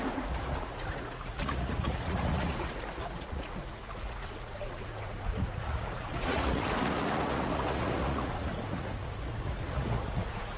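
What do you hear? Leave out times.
Small boat's engine running steadily under wind on the microphone and the wash of waves.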